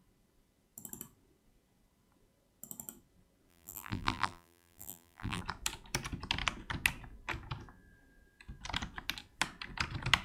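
Typing on a computer keyboard. A few separate keystrokes come first, then rapid, continuous typing from about three and a half seconds in, which stops shortly before the end.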